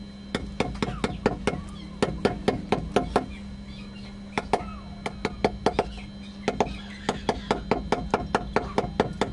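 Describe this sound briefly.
Hammer striking a chisel to carve a soft natural-stone (paras) relief panel.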